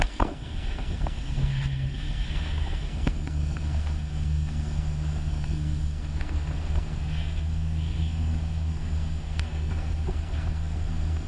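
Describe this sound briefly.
Personal watercraft engine running under way, a steady low hum, with water and wind rushing past the microphone.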